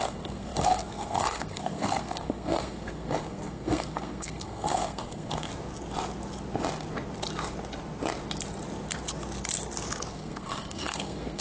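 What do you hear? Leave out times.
Crisp tortilla chips dipped in cheese sauce being bitten and chewed close to the microphone.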